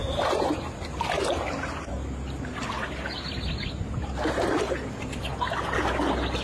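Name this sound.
water splash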